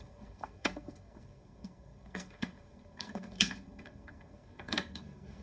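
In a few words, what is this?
electric fan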